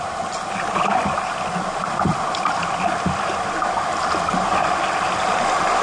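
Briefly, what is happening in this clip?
Small stream rapids rushing and splashing around a kayak running through them.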